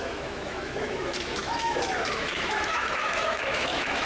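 Audience applauding: scattered hand claps begin about a second in and thicken into steady applause over a murmur of voices.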